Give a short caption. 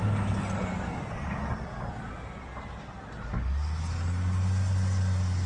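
Caterpillar 950H wheel loader's diesel engine running as it pushes snow, swelling and easing with the work, with a backup alarm beeping at times.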